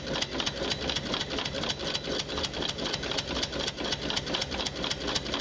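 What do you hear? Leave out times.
Benchtop belt-driven power hammer: its electric motor runs steadily.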